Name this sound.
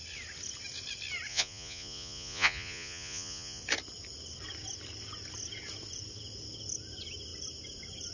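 insects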